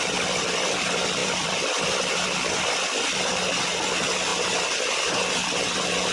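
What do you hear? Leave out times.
Metal lathe running with a parting tool cutting into a spinning brass cylinder: a steady motor hum under the hiss of the cut.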